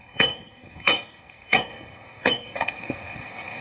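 A rusty square steel tube striking a quartz-veined ore rock four times, roughly two thirds of a second apart, each blow a sharp clink with a brief metallic ring.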